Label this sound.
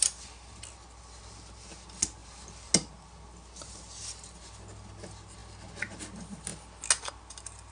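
phone handling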